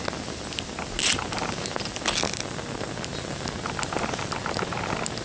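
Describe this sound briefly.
Two burning model cars crackling as their flames flicker.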